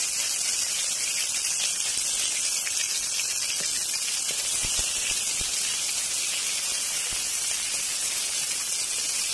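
Curry leaves and dried red chillies sizzling and spluttering in hot oil in a kadai, a steady hiss: the tempering (thalippu) being fried.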